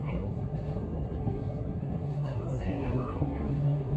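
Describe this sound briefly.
ET122 diesel railcar running on the rails, heard from inside.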